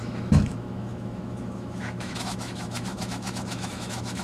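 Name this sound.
brush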